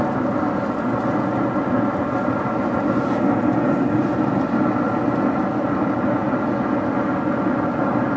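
Steady mechanical hum with several held tones, from the running Z Grills pellet grill's fan as it holds cooking temperature.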